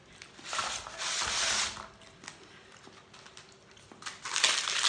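Plastic wrapper of a pack of Ringo biscuits crinkling and rustling as it is opened and emptied, in two noisy bursts, about a second in and again near the end.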